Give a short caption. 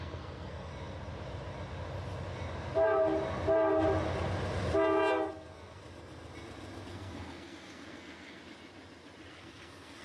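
Norfolk Southern freight train led by SD70ACe 1111 and an SD60M approaching, the diesel locomotives' rumble growing steadily louder.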